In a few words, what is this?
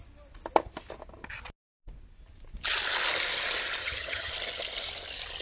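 eggs and water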